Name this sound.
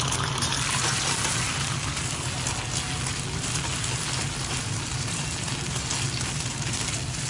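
frying egg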